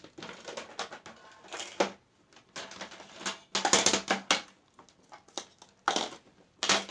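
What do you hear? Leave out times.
Hard plastic toy pieces clattering and knocking as they are taken out of a plastic toy case and set down on a table.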